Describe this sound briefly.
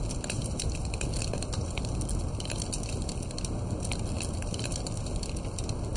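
Wood fire crackling: a steady run of small irregular pops and snaps over a low, even rumble.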